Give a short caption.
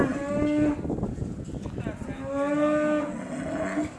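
Cattle mooing repeatedly, a string of long calls from several animals at different pitches.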